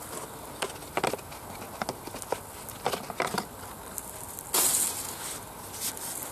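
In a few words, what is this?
brush hook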